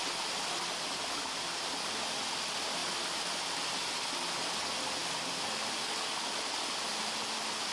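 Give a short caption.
Waterfall cascading down rock steps and water running between boulders below: a steady rush of falling water.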